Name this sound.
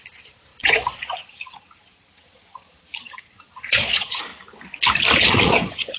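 paddle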